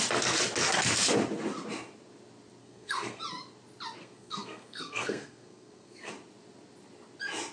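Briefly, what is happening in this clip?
Two dogs playing.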